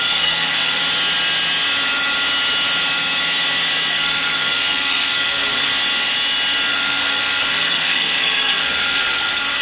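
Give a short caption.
Small CNC router spindle running at high speed with a steady high whine as its pointed engraving bit cuts lettering into a sheet.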